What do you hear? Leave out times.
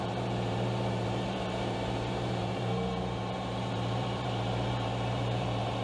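Compact loader's engine running steadily while driving a hydraulic sweeper-collector attachment that is gathering fallen leaves.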